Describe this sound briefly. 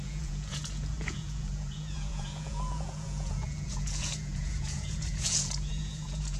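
A steady low mechanical hum, like an engine idling nearby, with scattered light clicks and faint distant voices over it.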